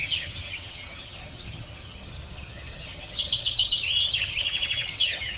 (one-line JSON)
{"title": "Stoumont, Belgium - Birds waking up", "date": "2018-04-21 06:00:00", "description": "During my breakfast. A small stream, and birds waking up. A very excited Common Chaffinch singing and fighting !", "latitude": "50.46", "longitude": "5.88", "altitude": "530", "timezone": "Europe/Brussels"}